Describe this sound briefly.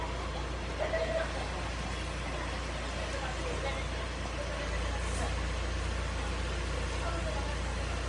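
Truck engine running steadily while its truck-mounted hydraulic grab crane handles scrap metal, a low drone throughout.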